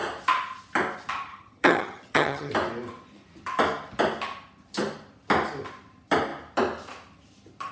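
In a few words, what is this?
ping-pong ball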